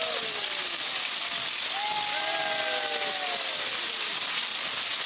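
Several voices calling out together in long, falling cries, twice, over a steady hiss of noise.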